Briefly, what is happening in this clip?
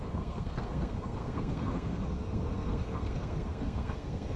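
E-mountain bike riding fast over a dirt trail: tyres rolling on dirt, the frame and parts rattling over bumps with many small clicks, and heavy wind rumble on the handlebar camera's microphone.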